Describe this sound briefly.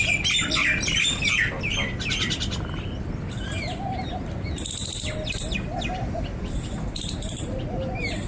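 Common mynas calling: a mix of short whistled notes and harsh, scratchy chatter.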